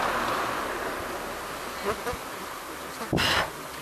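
A flying insect buzzing close by, a hum that fades away over the first second or two. Near the end comes one short, loud sigh close to the microphone.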